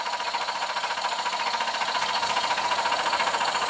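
Scratch-built oscillating-cylinder model steam engine running fast under steam, its exhaust beating up the chimney in a rapid, even chuffing that grows slightly louder. A steady high tone sounds beneath it.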